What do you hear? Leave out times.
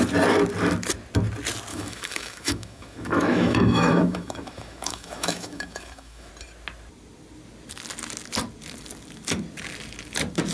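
Hands kneading and squeezing sticky slime: wet squelching with many sharp clicks and pops, in irregular bursts with short pauses.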